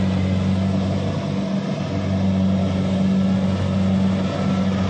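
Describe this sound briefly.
Kubota DC-70 Pro combine harvester running steadily while it cuts and threshes rice: a loud, constant low diesel drone with mechanical rattle over it.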